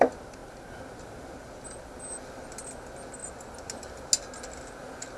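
Metal beekeeping tools, a hive tool and a frame grip, clicking and clinking against the hive's wooden frames, with one louder click about four seconds in. Under it runs a steady hum from the open honeybee colony, and there is a brief falling sound just after the start.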